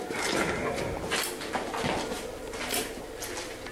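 Low, muffled voices and scattered knocks and rustles of people moving and handling things, picked up by a handheld camera, with one sharper knock about three seconds in.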